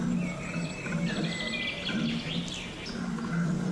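Eurasian tree sparrows chirping, a cluster of quick high chirps and short glides in the middle, over a low, uneven background sound.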